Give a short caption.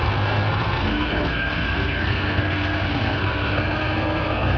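A drag car doing a burnout: the engine revs hard while the rear tyres spin.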